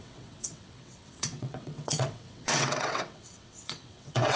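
Sharp metallic knocks and clinks as a cast-iron Sportster Ironhead cylinder head is handled and set on a metal workbench: a few separate strikes, then a quicker cluster near the end.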